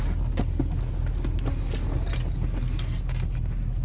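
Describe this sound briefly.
Steady low rumble of a car's cabin, with scattered light clicks and taps of a fork and plastic food container being handled while eating.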